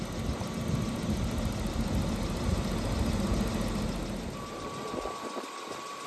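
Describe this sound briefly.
Jaguar 4.2-litre straight-six engine idling steadily under the open bonnet.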